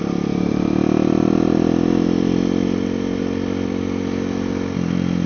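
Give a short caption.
Sinnis Blade trail motorcycle's engine running as the bike is ridden along, heard from the rider's helmet.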